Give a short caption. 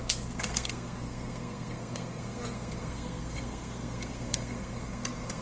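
A few faint, sharp clicks of handguns being handled as empty magazines go in with the slides locked back, over a steady low hum.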